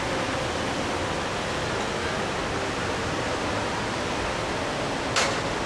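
Steady rushing background noise with no distinct tones, broken near the end by two sharp clicks just under a second apart.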